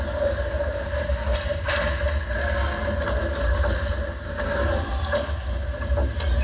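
Ice hockey skates scraping and carving the ice, with sticks and puck knocking, over a steady hum. The loudest knock comes about three and a half seconds in as a player shoots at the net, and there is a brief high squeal near the end.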